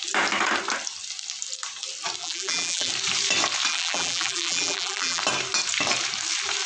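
Sliced onions sizzling in hot oil in a kadhai while a perforated metal spoon stirs them in repeated strokes. The stirring and sizzling grow louder from about two and a half seconds in.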